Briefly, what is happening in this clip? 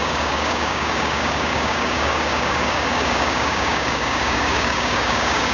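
Steady road traffic as semi-trucks and cars pass on a busy street.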